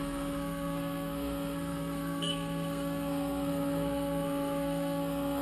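Steady electrical hum of a powered-up Haas CNC vertical mill standing at idle, holding several fixed pitches, with a faint short high tone about two seconds in.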